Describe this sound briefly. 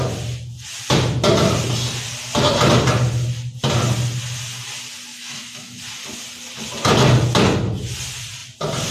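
Noodles sizzling in a wok while being stir-fried and tossed.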